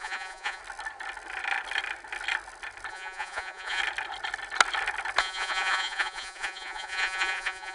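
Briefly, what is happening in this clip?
Continuous rattling and road noise of a ride, picked up by an action camera, with scattered sharp clicks and knocks.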